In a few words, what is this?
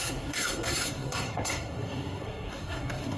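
mixing bowl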